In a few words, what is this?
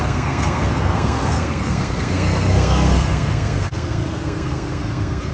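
traffic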